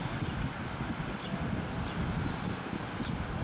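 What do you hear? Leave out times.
Wind buffeting the camera's microphone: an uneven, gusting low rumble that rises and falls throughout.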